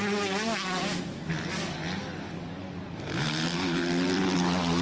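Motocross bikes' engines running hard on the track, revving and wavering in pitch early on. From about three seconds in, one engine note comes up loud and holds steady.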